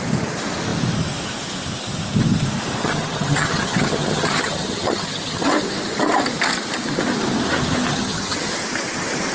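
Footsteps crunching on loose stones and broken paving slabs: about half a dozen sharp steps between roughly three and a half and six and a half seconds in, over a steady rushing background noise.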